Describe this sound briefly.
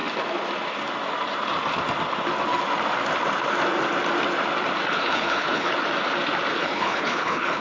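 Model GWR ROD 2-8-0 locomotive running along the track.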